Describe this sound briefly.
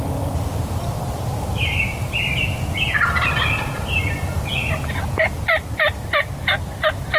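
Wild turkey gobbler gobbling.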